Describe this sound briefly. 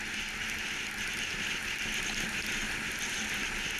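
Steel runners of a Monotype XV iceboat skating fast over lake ice, a steady hiss and crackle with a low hum underneath.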